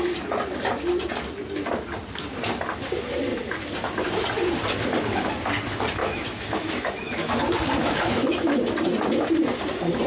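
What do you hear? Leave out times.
A flock of domestic pigeons cooing steadily, many short overlapping coos, with scattered clicks and a few noisy bursts of wing flapping.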